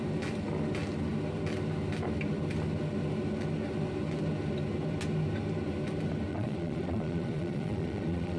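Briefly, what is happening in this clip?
A steady mechanical hum, with scattered light clicks and taps from chopsticks and fingers against a plate as banana pieces are rolled in breadcrumbs.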